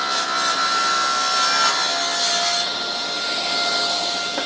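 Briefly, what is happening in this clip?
Table saw cutting a bevelled groove in a beech block, heard very faintly.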